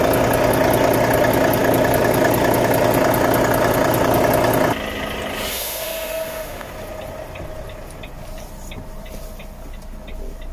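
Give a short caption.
Volvo FH 540's 13-litre straight-six diesel idling, heard loud at the open front engine hatch.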